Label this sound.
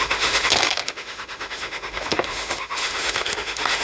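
dog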